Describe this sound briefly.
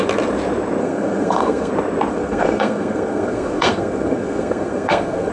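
A few sharp clicks and taps of a small plastic LOL Surprise doll being handled and squeezed to make it spit water, about five spread out.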